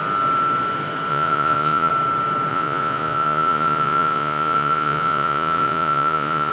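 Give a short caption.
Steady drone of power plant machinery with a constant high-pitched whine over a rushing hum.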